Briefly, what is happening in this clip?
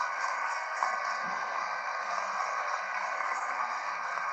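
Steady hiss-like noise that starts abruptly and holds an even level, with no pitch or rhythm.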